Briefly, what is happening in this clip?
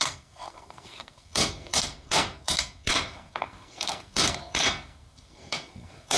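Hand hammer striking hot steel on an anvil, upsetting a bar held in tongs.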